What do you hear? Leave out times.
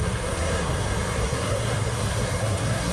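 Clicks of the ignition key.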